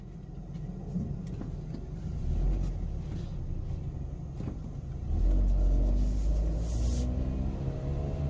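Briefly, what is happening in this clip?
Gusty typhoon wind buffeting the microphone as a low rumble.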